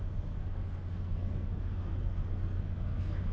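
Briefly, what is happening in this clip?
Steady low engine rumble with a constant hiss over it.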